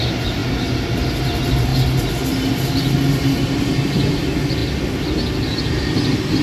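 Swiss SBB passenger train rolling past along a station platform: a steady rumble of wheels on rails, with faint light clicks over it.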